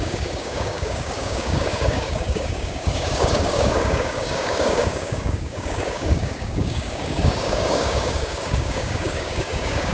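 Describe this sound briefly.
Surf washing onto a beach, with wind on the microphone.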